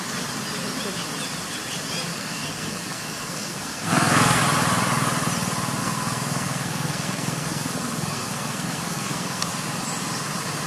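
Outdoor ambient noise with faint bird chirps. About three and a half seconds in, a louder rushing noise starts abruptly and slowly fades away.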